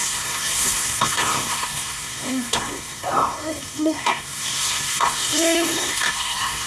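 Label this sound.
frying food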